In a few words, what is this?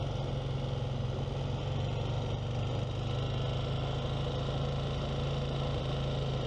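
ATV engine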